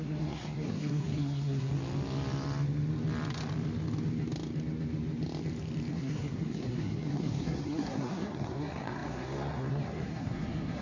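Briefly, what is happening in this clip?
Several small street motorcycle engines revving and running, overlapping, their pitch rising and falling as riders hold wheelies down the strip.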